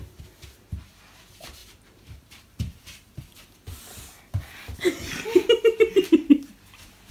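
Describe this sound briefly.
A toddler's light footsteps thumping on a wooden floor.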